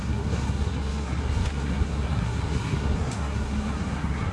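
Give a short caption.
Truck engine idling steadily, a constant low hum with a few faint ticks over it.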